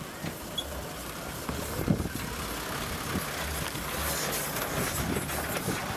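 Off-road 4x4's engine running at low revs as it crawls over rocks, with tyres crunching on stones and gravel; the noise grows louder from about one and a half seconds in as the vehicle passes close by.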